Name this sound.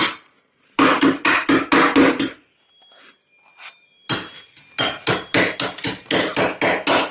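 frost scraping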